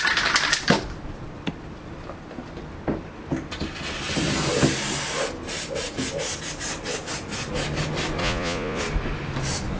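Aerosol can of waterproof sealant spraying in hissing bursts, the longest about a second and a half, followed by a quick even rattle of about four or five clicks a second for several seconds, like the can being shaken. A sharp knock comes right at the start.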